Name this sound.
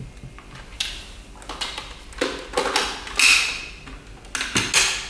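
vacuum cleaner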